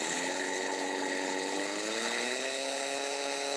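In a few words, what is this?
fire pump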